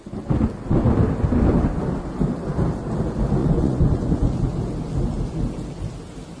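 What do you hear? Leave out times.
A long roll of thunder over rain.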